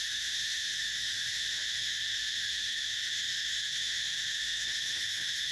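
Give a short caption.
Dense insect chorus: a continuous, steady high-pitched buzz that neither pauses nor changes in pitch.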